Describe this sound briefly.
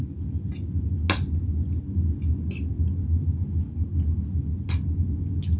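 Metal fork and spoon clinking and scraping against a ceramic plate while eating, in scattered short clicks, over a steady low hum.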